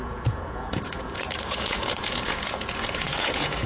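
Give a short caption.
Foil wrapper of a trading-card pack crinkling and tearing as it is ripped open by hand.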